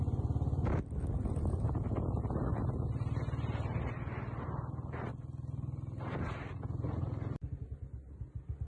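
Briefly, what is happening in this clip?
A shallow stream rushing over rocks, a steady hiss of running water.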